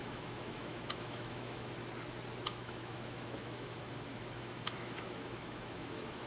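Three short, sharp clicks, a second and a half to two seconds apart, from taps on a smartphone's touchscreen.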